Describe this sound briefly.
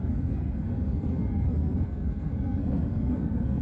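Semboku 9300 series electric train running at speed.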